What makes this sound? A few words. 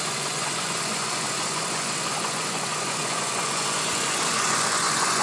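car engine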